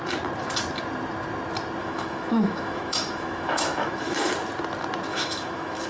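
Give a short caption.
Close-miked eating of corn on the cob coated in seafood boil sauce: scattered wet crunches and mouth sounds as the kernels are bitten off, with two short falling hums from the eater, over a faint steady hum.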